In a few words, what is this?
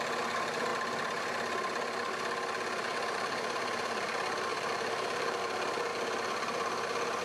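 scroll saw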